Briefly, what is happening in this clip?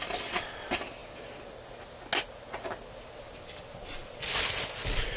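DVD case being opened and the disc taken out.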